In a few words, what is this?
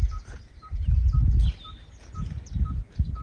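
bird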